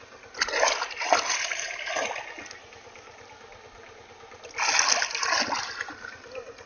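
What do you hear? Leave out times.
Water splashing and sloshing as a hand gropes inside a bamboo polo fish trap pressed into shallow muddy water, in three bouts.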